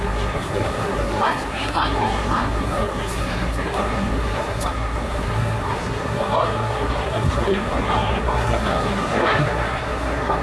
Santa Cruz Sport Field.
Zoom H4n.
Coimbra, Portugal, 11 January